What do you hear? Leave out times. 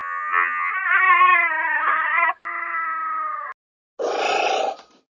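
Marten calling: a short whining cry.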